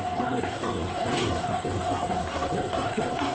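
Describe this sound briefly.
Automatic roll-fed die-cutting machine running: a fast, continuous mechanical clatter of many small clicks over a steady whine.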